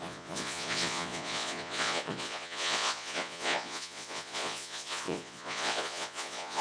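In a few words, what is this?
plastic bag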